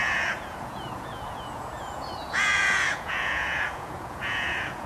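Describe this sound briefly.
Crow cawing.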